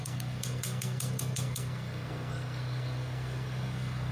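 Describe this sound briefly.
A small electric motor running with a steady hum.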